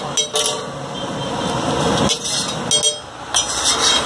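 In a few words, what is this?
spatula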